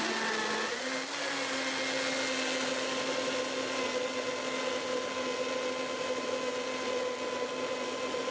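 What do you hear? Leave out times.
Vitamix blender motor running at high speed through a jar of vegetables, a loud steady whine.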